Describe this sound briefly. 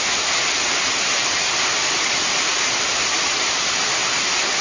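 Steady rush of a curtain of water falling from a cave overhang and splashing onto rocks and into a pond, an even hiss weighted toward the high range.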